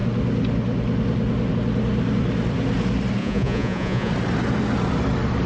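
Lamborghini Diablo's V12 engine idling steadily with a deep, even note. Another car drives past around the middle.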